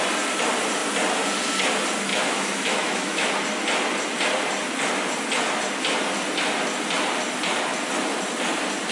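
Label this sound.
factory machinery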